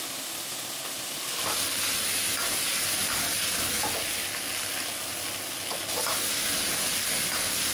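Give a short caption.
Crayfish frying in hot soybean oil, sizzling steadily.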